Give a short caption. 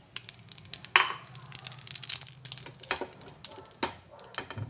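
Oil heating in a non-stick frying pan, crackling and spitting in irregular sharp pops.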